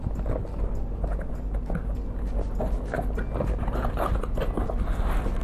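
Hands opening a cardboard shipping box and pulling at the bubble wrap inside: irregular rustling, scraping and crinkling, busiest in the second half.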